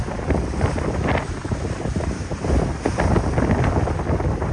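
Strong wind buffeting the microphone in irregular gusts. Beneath it is the wash of surf and a flybridge motor yacht running through choppy water.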